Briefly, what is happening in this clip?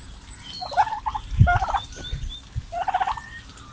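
Turkeys calling.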